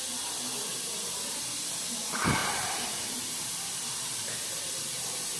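Steady hiss throughout, with a brief knock or handling noise about two seconds in.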